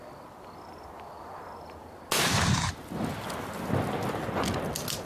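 A 12-gauge 70 mm flash-bang round fired from a pump-action shotgun: a single sharp bang about two seconds in, with a short echo after it. This is a noise-and-flash round with no real projectile. Some smaller clacks follow from the pump action being worked.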